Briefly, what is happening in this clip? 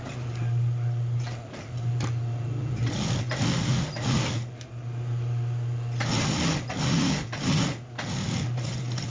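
Industrial single-needle lockstitch sewing machine stitching fabric: a steady motor hum throughout with repeated short runs of stitching.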